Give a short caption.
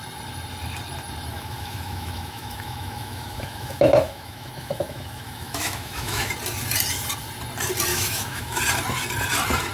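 Sachets of instant cappuccino powder rustled and emptied into a saucepan.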